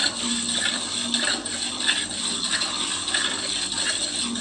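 Hand milking: jets of milk squirt into a metal pail in a steady rhythm, about two squirts a second.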